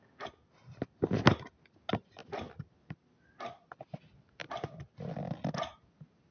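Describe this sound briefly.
Scattered clicks, taps and brief rustles at irregular intervals as the phone is handled and swung about, with no steady motor running.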